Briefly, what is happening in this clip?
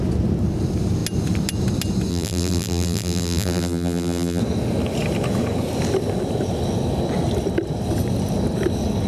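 Gusty wind buffeting the microphone over sea surf.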